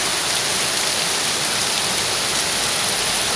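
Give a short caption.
Torrential rain falling hard and steadily, a dense hiss without a break.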